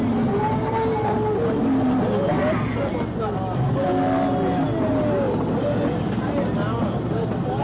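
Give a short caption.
Voices and chatter of people on amusement-park rides.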